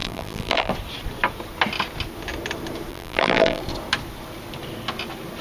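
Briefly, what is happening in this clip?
Light knocks and clicks as a Jeep 4.0 valve cover is handled and set down onto the cylinder head, its breather hose pushed aside.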